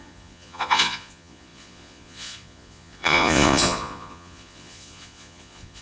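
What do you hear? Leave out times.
Stainless-steel pressure-cooker pot being handled.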